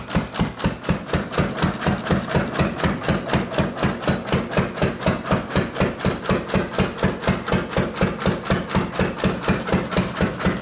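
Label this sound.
stationary engine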